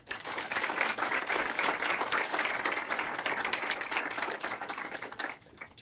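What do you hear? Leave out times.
Audience applauding.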